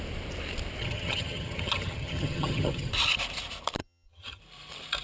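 Low rumble of wind and handling noise on a rifle-mounted action camera's microphone, with a few sharp clicks. About four seconds in it cuts off suddenly, then comes back quieter.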